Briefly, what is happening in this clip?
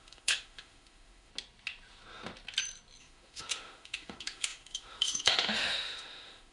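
Scattered small metallic clicks and clinks of a revolver being handled: cylinder and cartridges being worked by hand.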